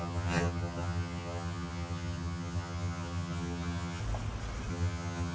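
Vehicle engine and tyre rumble heard inside the cabin while driving slowly over a rough, rubble-strewn road, with a single loud thump less than half a second in.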